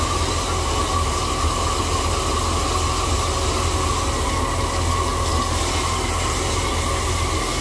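Tap water running steadily into a sink, left on to warm up.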